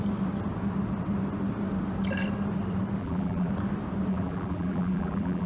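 Water being poured from a glass flask into a glass graduated cylinder, a soft trickle with a short drip or splash a little under halfway through, over a steady low room hum.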